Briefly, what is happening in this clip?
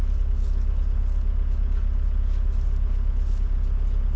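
Volvo excavator's diesel engine idling steadily, heard from inside the operator's cab as a constant low hum.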